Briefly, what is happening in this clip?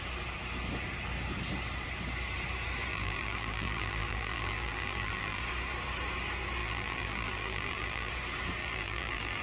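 Vehicle engine idling steadily: a constant low hum under an even wash of noise.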